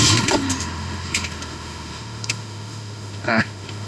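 Zastava Yugo's small four-cylinder engine starting on petrol: the last of the starter cranking, the engine catching in the first half second, then its revs dropping and settling into a steady idle at about 1000 rpm. It has just been switched from LPG to petrol and is starting once the fuel comes through.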